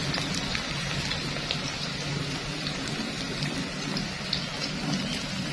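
Sliced spices and chillies frying in oil in a wok: a steady sizzle with scattered small pops and crackles.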